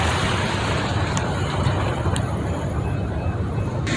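Steady low rumble of road traffic from the street, with no distinct events.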